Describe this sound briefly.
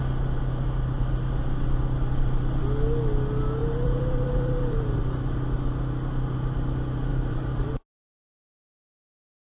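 Ford Festiva's stock 63 hp four-cylinder engine running steadily in gear while towing a trailer, heard from inside the small car's cabin as a low, even drone with road noise.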